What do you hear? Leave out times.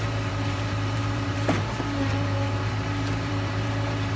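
A large diesel truck engine runs steadily with a low, even hum.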